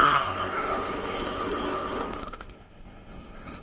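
Top-handle chainsaw engine dropping from cutting speed to a steady idle, then stopping about two and a half seconds in.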